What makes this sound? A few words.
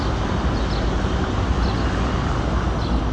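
traffic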